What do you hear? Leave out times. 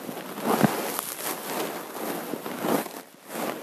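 Irregular rustling and crackling with scattered short knocks, the handling noise of people at work on paper and desks.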